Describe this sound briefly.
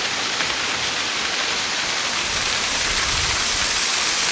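Steady rushing hiss of falling water from a waterfall about 20 feet high.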